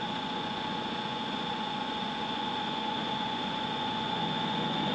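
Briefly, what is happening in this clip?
Food processor motor running at high speed with a steady whine, its blade churning flour and egg into a dry, crumbly pasta dough.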